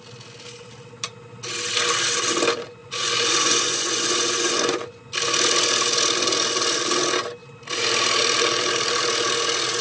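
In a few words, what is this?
wood lathe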